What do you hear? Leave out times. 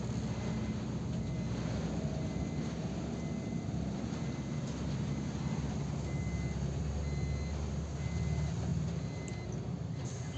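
Truck engine running steadily under way, heard from inside the cab with road noise. A faint high beep repeats evenly through much of it.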